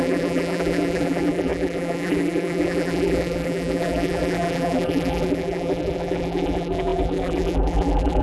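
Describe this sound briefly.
Heavy earthmoving machinery running continuously under load: a steady deep engine drone with a tone that repeatedly rises and falls, and a thin high whine on top.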